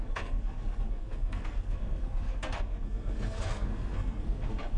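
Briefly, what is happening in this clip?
Fireman firing a running LMS Fowler Class 3F 'Jinty' 0-6-0 tank engine: the steel shovel scrapes into the coal and clangs at the firehole a dozen or so times, with a few longer scrapes, over the steady rumble of the moving locomotive on the footplate.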